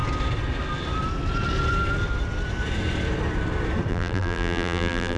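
Electric dirt bike's Zero ZF75-7 motor whining, the whine rising steadily in pitch as the bike gathers speed downhill under regenerative braking only, the motor feeding power back into the battery. A steady rush of wind and road noise runs underneath.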